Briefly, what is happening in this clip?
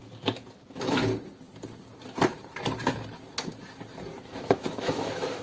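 Cardboard model-kit box being opened by hand.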